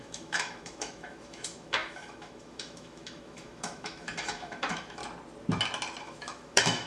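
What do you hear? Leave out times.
Metal parts of a Nemesis Arms ANSR bolt-action rifle clicking, knocking and clanking as it is stripped by hand for a caliber change, with parts taken off and set down on the table.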